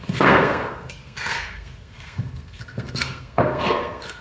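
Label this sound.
knocking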